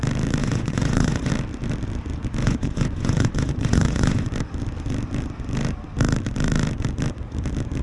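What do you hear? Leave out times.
City street traffic noise with a low, uneven rumble.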